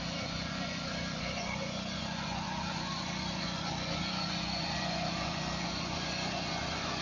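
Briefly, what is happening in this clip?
Power weeder's Honda GX200 single-cylinder petrol engine running steadily under load as its rotary tines churn the soil.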